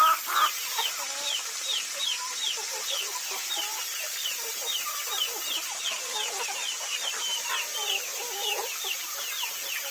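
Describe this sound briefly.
Chickens clucking and calling among themselves, in short irregular bouts that come louder now and then.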